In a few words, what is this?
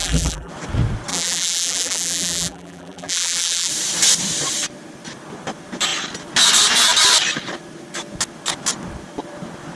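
plasma cutter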